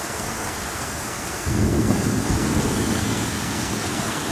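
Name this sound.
thunderstorm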